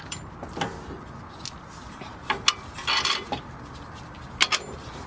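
Scattered sharp metallic clicks and clinks of bolts being handled and fitted into the strut-to-knuckle joint of a car's front suspension, with a short rustle in the middle. The loudest click is about two and a half seconds in, and a double click comes near the end.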